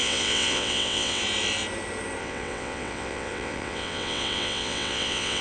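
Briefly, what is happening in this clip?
Wood lathe spinning a small mahogany finial while a turning tool takes light cuts.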